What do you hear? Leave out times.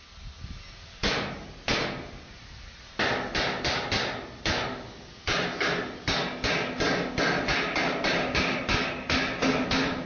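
Hammer blows on metal, each one ringing: two single strikes, a short pause.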